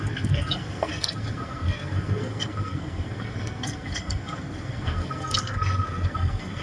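A 4x4's engine running with a low, steady drone, heard from inside the cabin, while water and mud splash and slosh under the tyres on a flooded dirt road. Scattered light clicks and rattles come from the cabin.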